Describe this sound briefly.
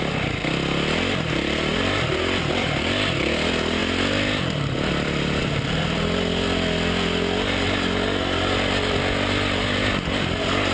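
Honda CRF250X dirt bike's single-cylinder four-stroke engine running under way on a trail, its pitch rising and falling again and again with the throttle and gear changes.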